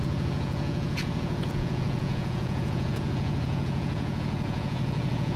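Fishing boat's engine running steadily, an even low drone with a fast regular pulse, and a short sharp click about a second in.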